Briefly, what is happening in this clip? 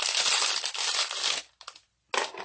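A clear plastic bag holding small plastic toy fish crinkling as it is handled. The crinkling comes in stretches with a few short pauses.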